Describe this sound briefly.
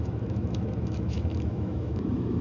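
Plastic snack packaging rustling and crinkling as products are picked off convenience-store shelves, a few sharp crackles and clicks over a steady low rumble of store ambience.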